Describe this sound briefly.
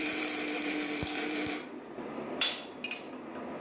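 Metal parts clanking and tools working as a sprocket hub and bearing housing are fitted onto a steel axle, in short separate bursts.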